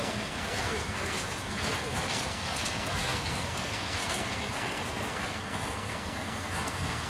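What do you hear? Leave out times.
Freight train cars rolling past at speed: a steady rumble of steel wheels on the rails, with scattered clicks and clacks from the wheels passing over the rail joints.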